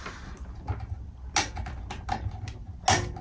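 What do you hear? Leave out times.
Switch of a personal reading lamp in an A149 railway coach being clicked: a lighter click.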